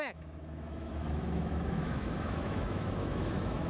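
Road traffic: a motor vehicle driving by, its engine and tyre noise swelling over the first second or so and staying loud.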